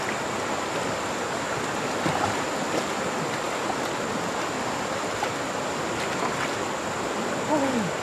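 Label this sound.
outdoor ambience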